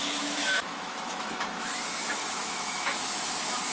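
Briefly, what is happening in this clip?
Handheld butane torch hissing steadily as it heats bent wooden slats.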